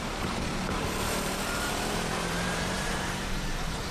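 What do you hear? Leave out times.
City street traffic with engines running and vehicles moving past.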